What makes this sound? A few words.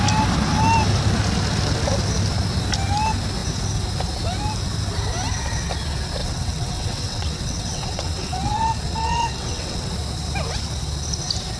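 car, monkey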